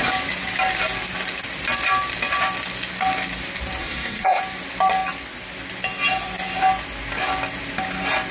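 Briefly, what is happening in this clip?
A metal spoon scraping and knocking against a frying pan, many of the irregular knocks ringing briefly, as fried onions and their hot oil are scraped into a pot of thick porridge, over a light sizzle. It is a baghar: hot fried-onion oil being tipped into the dish.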